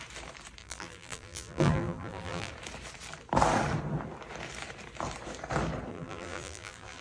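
Hands squeezing and crushing soft dyed gym chalk powder in a bowl, making soft crunches and crackles, with two louder crunches about one and a half and three and a half seconds in.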